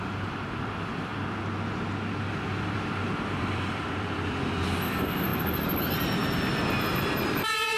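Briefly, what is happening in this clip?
A THW mobile crane truck on an emergency run: its engine runs as it approaches.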